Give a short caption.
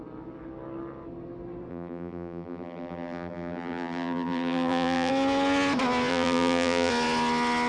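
MV Agusta F3 800's three-cylinder engine through an Anonimoto Tre Forza slip-on exhaust, accelerating hard as the bike comes past. The note climbs and grows loud.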